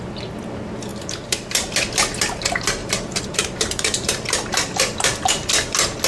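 Milk and cream poured softly into a glass bowl, then a wire whisk beating the custard mixture by hand, its wires clicking against the glass about five times a second.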